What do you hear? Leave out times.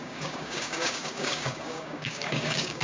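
Foil Topps Mini Chrome trading-card pack wrappers crinkling and crackling as they are picked up and handled, a series of short crackles.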